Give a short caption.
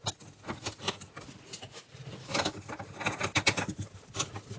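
Plastic sink drain fittings being handled and a slip nut turned by hand onto the tailpiece: irregular scraping, rubbing and clicking of plastic.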